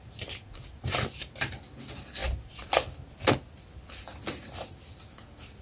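A deck of large reading cards being handled: a series of faint, irregular soft swishes and taps, with the two loudest about two and a half seconds in.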